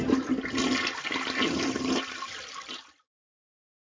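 Toilet flushing: a rush of water that starts suddenly, fades, and cuts off after about three seconds.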